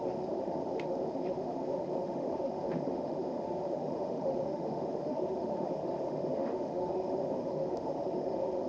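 A steady machine hum with a few faint clicks and taps, the sound of the dial indicator and its magnetic base being handled.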